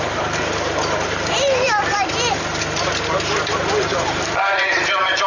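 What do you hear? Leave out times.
A harness horse's hooves clopping as it walks, with men talking around it over a steady low hum.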